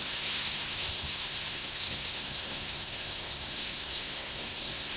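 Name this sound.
waffle maker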